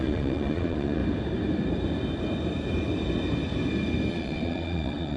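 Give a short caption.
Alstom RegioCitadis tram passing close by on street track: wheels running on the rails with a steady high-pitched whine over the rumble.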